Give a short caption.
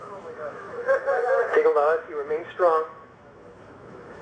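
Spoken callouts on the mission-control voice loop, heard through a narrow, telephone-like channel in short phrases with pauses.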